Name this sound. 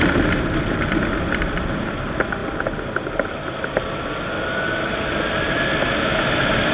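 wind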